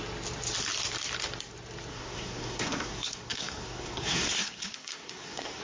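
Bread rounds being slotted into a Morphy Richards four-slice toaster: a run of light clicks, taps and rustles against the metal slots, with a sharper knock about four and a half seconds in.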